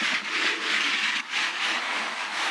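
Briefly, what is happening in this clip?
Skin being rubbed.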